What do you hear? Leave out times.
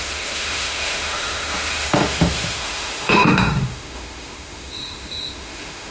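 Chicken pieces sizzling in oil in a wok, stirred with a wooden spatula that knocks against the pan several times.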